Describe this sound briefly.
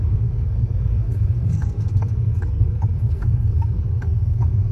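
Steady low rumble of road and engine noise inside a car's cabin in slow traffic.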